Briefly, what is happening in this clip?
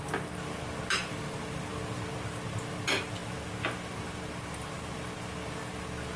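A few short clinks of a metal fork and spoon against a dinner plate, four in all.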